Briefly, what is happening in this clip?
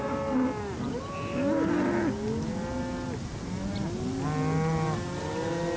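A herd of cattle mooing, many long calls overlapping, each rising and falling in pitch.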